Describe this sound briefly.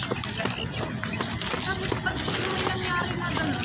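Outdoor sounds during a walk: short knocks that fit footsteps on pavement, over a steady noisy background with faint voices and occasional animal calls.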